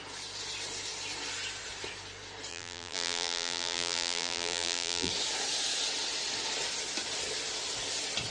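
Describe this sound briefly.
Diced chicken breast and onion sizzling as they are sautéed in hot olive oil in a pot, stirred with a spatula.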